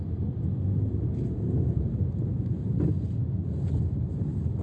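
Steady low rumble of a car moving off slowly, with a few faint clicks.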